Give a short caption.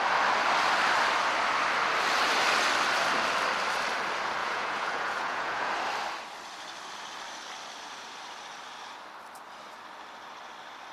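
Road traffic on a multi-lane road: tyre and engine noise of passing cars and trucks, swelling and fading as vehicles go by.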